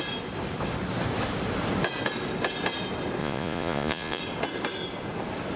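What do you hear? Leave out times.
Freight wagons of a passing train, empty timber flatcars and open gondola cars, rolling by close at speed.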